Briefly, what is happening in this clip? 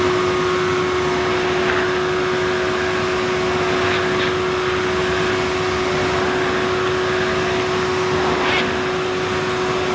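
Numatic Henry Hound vacuum cleaner running steadily at one even pitch, its turbo electric head brushing over carpet.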